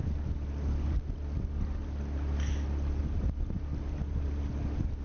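Outboard motor running steadily as the boat moves, with strong wind buffeting the microphone.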